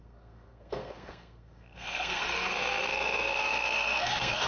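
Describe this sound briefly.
Power drill running a small, sharp twist bit through a heavy-gauge steel bumper, cutting a pilot hole.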